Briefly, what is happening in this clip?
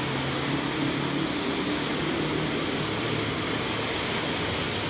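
Heavy multi-lane road traffic running steadily below, a continuous rush of passing vehicles.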